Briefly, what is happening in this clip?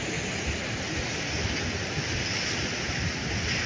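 White-water river rushing over boulders below a dam's open sluice gates: a steady, continuous rush of water.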